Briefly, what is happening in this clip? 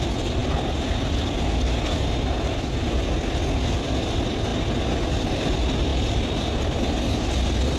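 Container freight train's flatcars rolling past, steel wheels running on the rails with a steady rumble, rattle and scattered clicks and clacks.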